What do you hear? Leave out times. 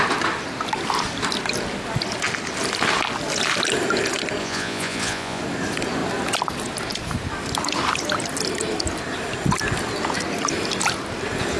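Hands washing small fish in a steel bowl of water: sloshing and splashing, with small clicks as the fish and fingers knock the bowl.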